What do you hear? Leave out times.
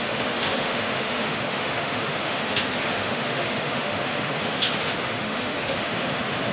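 A metal ladle stirring spicy broth in an aluminium wok, clinking sharply against the pan about half a dozen times, over a steady rushing hiss.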